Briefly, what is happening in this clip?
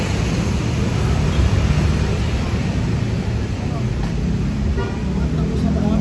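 Busy city street traffic, mostly motorbikes and cars passing steadily.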